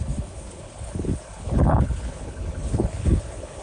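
Wind buffeting the microphone in irregular low rumbling gusts, with the strongest gust about two seconds in.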